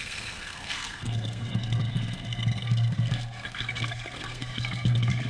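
A stream of water from a hose watering wand pours into an empty terracotta olla buried in the garden bed, filling it. The splashing rush takes on a steady low note about a second in.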